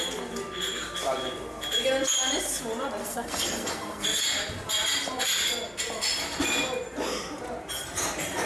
Carpiano (MI), Italy - A coffee at the bar
Taking a coffee at the bar on a Saturday morning. Church bells, old people (i vècc) speaking dialects, guests at the desk.